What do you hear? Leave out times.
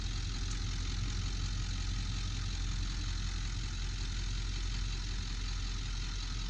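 1999 Ford F-250 Super Duty's 7.3L turbo diesel V8 idling steadily.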